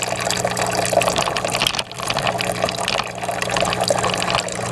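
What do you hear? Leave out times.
Decorative rock fountain running, water trickling and splashing steadily over the stone, with a low steady hum underneath.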